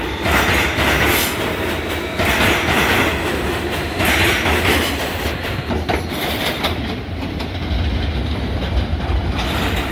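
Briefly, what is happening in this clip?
New York City subway train running along the platform: a steady low rumble, with wheels clacking over rail joints again and again.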